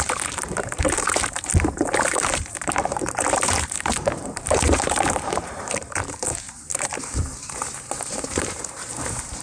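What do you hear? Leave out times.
Hands squeezing and squishing wet cement paste in a plastic tub: an irregular run of wet squelches and sloshes.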